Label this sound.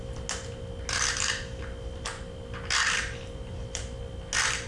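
tape runner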